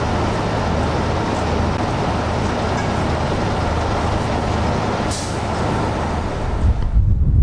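Steady city road traffic with a low engine hum, and a brief hiss about four and a half seconds in. Near the end, wind buffets the microphone with a low rumble.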